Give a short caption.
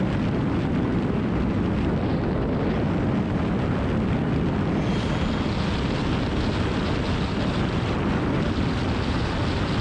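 Steady, loud wind rush on the microphone of a Honda CBR 125R motorcycle at highway speed.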